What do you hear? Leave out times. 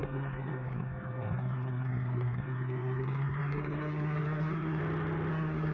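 Off-road 4x4's engine held at high, steady revs under load as it climbs through deep mud.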